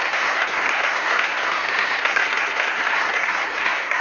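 Audience applauding steadily, dense clapping that dies away near the end.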